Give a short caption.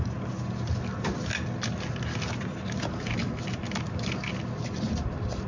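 Gloved hands handling wiring and a plastic connector in an engine bay.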